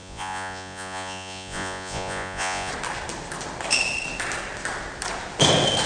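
Table tennis ball clicking off rubber paddles and pinging on the tabletop in a fast doubles rally, about two or three hits a second. A louder noise comes about a second before the end.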